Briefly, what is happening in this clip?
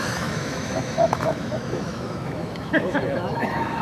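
The four electric ducted fans of a modified Freewing AL-37 RC airliner making a high-speed pass.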